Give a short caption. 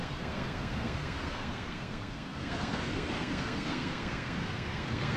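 Steady rushing roar of a Southwest Boeing 737's jet engines across the airfield, mixed with wind buffeting the microphone.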